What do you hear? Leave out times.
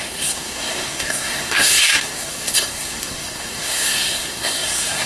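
Paintbrush rubbing lightly over an old hardback book cover in a few short, scratchy strokes.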